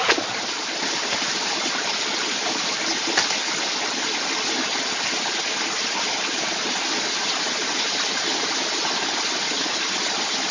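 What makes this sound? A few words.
stream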